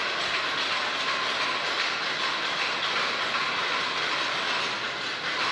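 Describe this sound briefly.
A wooden ratchet clapper (matraca) rattling loudly and without pause, the clapper used in place of bells on Good Friday, with two brief dips in the rattling.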